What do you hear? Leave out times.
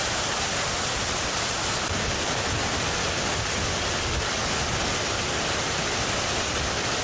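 Waterfall cascading over rocks into a pool, a steady rushing of water.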